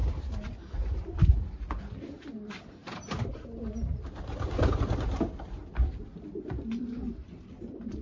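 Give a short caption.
Racing pigeons cooing in their loft, a run of low, bending coos through the clip.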